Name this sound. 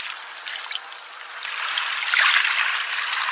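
sea waves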